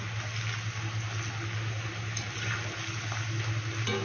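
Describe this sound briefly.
Cornflour-and-maida-battered cauliflower florets sizzling steadily as they deep-fry in hot oil in a metal kadai, with a few light clicks of a wire spider skimmer against the pan and a steady low hum underneath.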